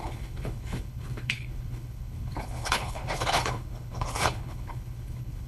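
Soft rustling and crinkling of a cardboard nugget box being handled, loudest in the middle, after a few faint clicks, over a low steady hum.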